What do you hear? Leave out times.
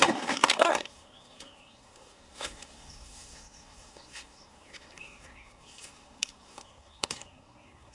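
Hands splashing and sloshing in shallow pond water, reaching into the bed to pick out freshwater mussels. The splashes are short and irregular.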